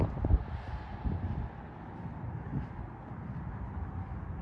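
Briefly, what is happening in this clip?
Low outdoor background noise: a steady low rumble with wind on the microphone and no distinct event.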